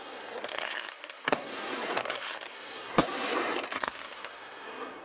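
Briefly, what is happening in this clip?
American Bad Asses 25-shot 500-gram firework cake firing.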